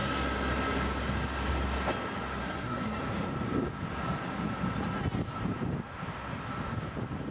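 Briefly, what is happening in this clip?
Class 158 diesel multiple unit passing slowly, its diesel engine running with a low drone and a steady high whine that sinks slowly in pitch.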